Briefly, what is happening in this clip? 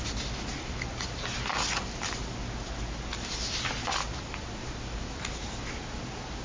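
Glossy catalog pages being turned and handled.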